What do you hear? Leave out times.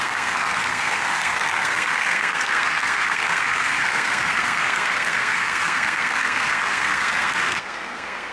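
Large audience applauding.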